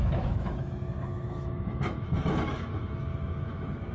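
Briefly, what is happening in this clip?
Hitachi tracked excavator's diesel engine running steadily while its demolition grapple handles steel mast tubes.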